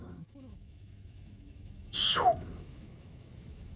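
One short breathy exhalation from a person, like a sigh or gasp, with a brief falling pitch, about two seconds in. Otherwise near quiet.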